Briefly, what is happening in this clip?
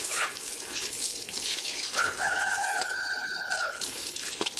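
Garden hose spray nozzle hissing as it rinses mud off rubber mucking boots.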